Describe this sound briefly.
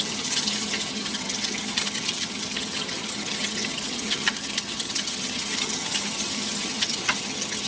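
Cheese-filled hamburger patties sizzling in oil in a nonstick frying pan, with small crackles and the odd touch of a spatula.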